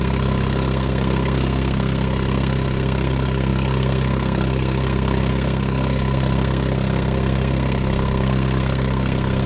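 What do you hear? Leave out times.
Outrigger pump boat's engine running steadily and loud at cruising speed, under way.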